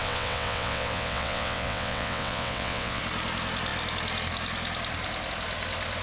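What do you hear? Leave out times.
1947 Ford 8N tractor's four-cylinder flathead engine running steadily as the tractor drives across grass.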